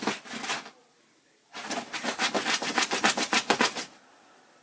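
Staffordshire bull terrier tearing at an old mattress's fabric: a few short scratches, then a fast run of scratchy strokes, about nine a second, for about two seconds.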